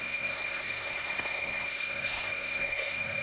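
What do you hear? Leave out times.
Metal lathe turning a spinning metal workpiece, the cutting tool taking a steady cut. It makes an even, high-pitched hiss with a thin steady whine in it.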